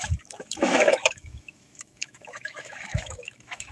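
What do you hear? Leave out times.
Sea water lapping and splashing against the hull of a small outrigger boat in irregular bursts.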